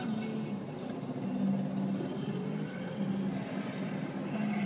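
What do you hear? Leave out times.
Mixed road traffic at a busy intersection: auto-rickshaw, motorcycle and car engines running and passing, with a steady low engine hum that comes and goes and a few rising and falling engine notes.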